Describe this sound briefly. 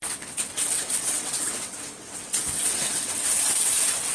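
Close crunching and chewing of crisp puri shells, with scattered small clicks.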